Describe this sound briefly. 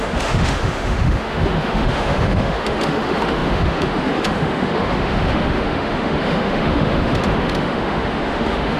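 River current rushing and splashing around a moving open canoe, with wind buffeting the microphone in gusts.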